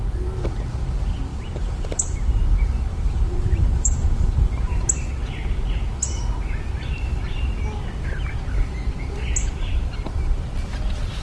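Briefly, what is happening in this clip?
Outdoor ambience.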